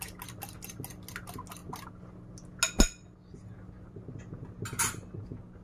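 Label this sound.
egg beating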